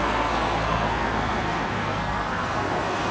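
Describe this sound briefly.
Road traffic on a wet main road: a steady hiss of tyres and engines from passing cars and double-decker buses.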